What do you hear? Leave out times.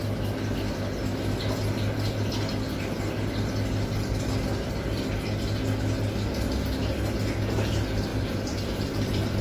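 Aquarium sponge filter bubbling: a steady stream of fine bubbling and crackling from air rising through the water, over a steady low hum.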